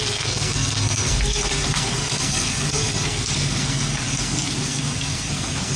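Ground green chilli and garlic paste sizzling in hot oil in a wok, with clicks and scrapes of a spoon working the paste out of a steel mixer jar.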